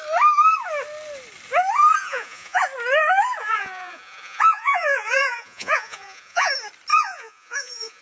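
Huskies howling and yowling in a series of short calls that rise and then fall in pitch. Two dogs overlap in the middle, and the calls turn shorter and choppier toward the end.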